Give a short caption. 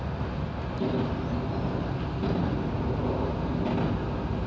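Electric commuter train running along the line, heard from inside the car: a steady rumble and hum of the running gear.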